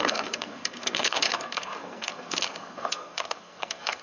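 An irregular run of small clicks and crackles: handling noise from a handheld camera being carried and gripped while walking.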